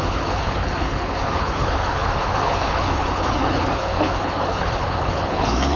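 Grapple skidder's diesel engine running with a steady low rumble; about five and a half seconds in, a clear engine note comes up and its pitch shifts.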